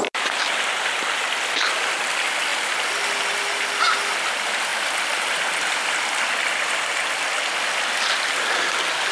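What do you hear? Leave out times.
A few short bird calls over a steady outdoor hiss of wind or moving water.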